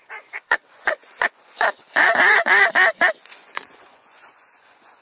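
Mallard hen quacking loudly: one drawn-out quack, then a quick run of shorter quacks that is loudest a little past the middle and stops about three and a half seconds in.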